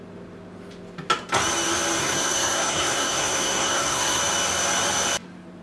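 KitchenAid Classic tilt-head stand mixer switched on with a click about a second in, its motor running with a steady whine as the beater works thick cake batter. About four seconds later it is switched off and stops abruptly.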